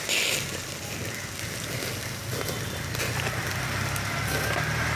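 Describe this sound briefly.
Open wood-and-charcoal fire crackling under chicken pieces on a wire grill rack.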